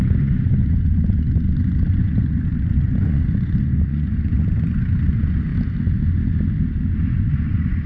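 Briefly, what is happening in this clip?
Motorcycle engine running close to the microphone, a steady low rumble.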